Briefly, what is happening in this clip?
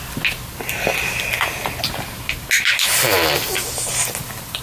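Close-up wet mouth sounds of children eating jello: sharp sticky lip smacks and clicks.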